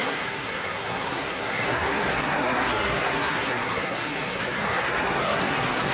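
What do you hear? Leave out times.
Sea surf breaking over boulders and washing onto a rocky, pebbly shore.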